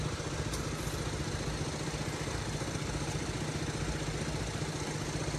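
Motorcycle engines idling steadily, a low hum with a fast, even throb.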